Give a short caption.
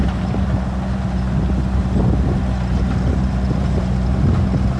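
Heavy diesel engines of a dump truck and bulldozer running steadily.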